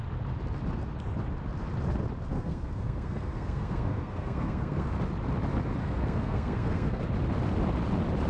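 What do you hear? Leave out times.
A car driving off.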